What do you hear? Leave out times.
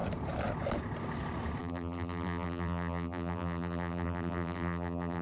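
Caterpillar C13 ACERT diesel of a 2006 MCI D4500CL coach running steadily with a low rumble, heard from inside the bus.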